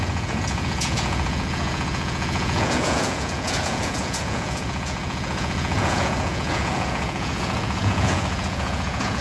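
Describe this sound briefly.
A 13 hp diesel engine running steadily as it drives an oil palm fruit stripping (brondol) machine, with irregular clattering knocks over the engine drone.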